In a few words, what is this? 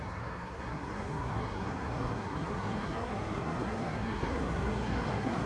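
road traffic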